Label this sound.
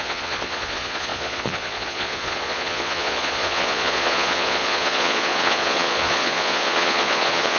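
rain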